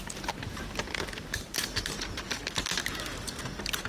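Protective plastic film being lifted and peeled from the glue of a diamond painting canvas, giving a run of light, irregular crackles and clicks.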